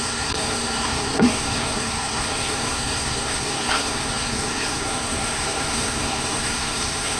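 Steady high-pitched chirring of insects, with one sharp click about one and a half seconds in and a fainter one a few seconds later.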